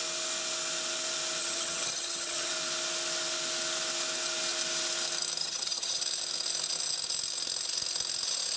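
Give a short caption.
A 4-inch angle grinder dry-cutting into a granite countertop slab, with a vacuum sucking up the dust at the blade.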